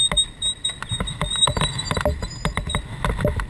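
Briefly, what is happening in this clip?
Dirt bike riding over a rough, rutted dirt track, with irregular knocks and clatter from the bike and its handlebar camera mount over a low rumble.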